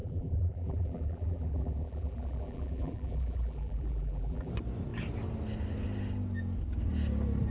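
Side-by-side off-road buggy's engine running as it drives, a steady low drone whose pitch shifts a little; it cuts off suddenly near the end.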